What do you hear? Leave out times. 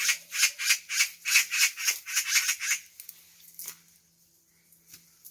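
Magpies chattering.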